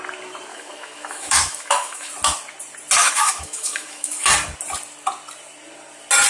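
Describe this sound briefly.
Metal utensils clinking and knocking against a stainless steel cooking pot as vegetables are tipped and stirred into simmering dal.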